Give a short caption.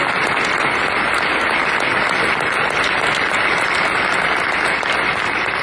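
A large audience giving a standing ovation: sustained, dense applause of many hands clapping.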